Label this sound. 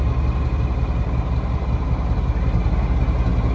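diesel locomotive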